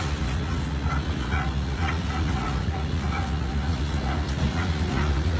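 Steady low rumble of a running machine, with the level holding even throughout.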